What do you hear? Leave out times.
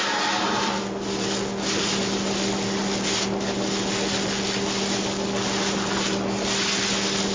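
Plastic wrap crinkling and rustling as a rub-coated pork butt is unwrapped and lifted off it.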